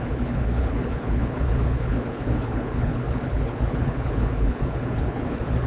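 Close-up chewing and mouth noises from eating pizza rolls, with a few faint ticks, over a steady low rumble of room noise.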